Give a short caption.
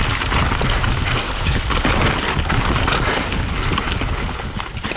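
Mountain bike rolling fast over rough rocky trail.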